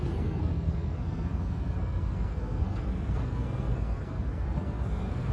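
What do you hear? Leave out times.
Buses and road traffic passing on a city street: a steady rumble of engines and tyres.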